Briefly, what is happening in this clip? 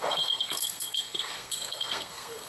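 Metal tags on a small dog's collar jingling in quick clusters as it shakes and wriggles with its head stuck inside a T-shirt, with fabric rustling and scuffing against carpet between the jingles.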